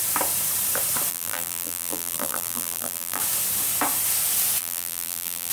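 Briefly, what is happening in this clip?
Lardons sizzling as they are tipped into a hot stainless-steel frying pan.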